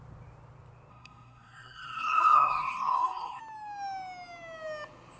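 Fire engine siren sweeping steadily down in pitch for about three and a half seconds, then cutting off abruptly.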